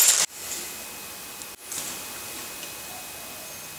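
A brief crinkle of a plastic bag being handled in the first half second, then only a faint steady hiss of room tone.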